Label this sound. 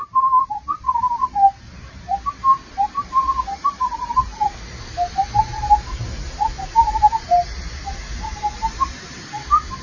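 whistling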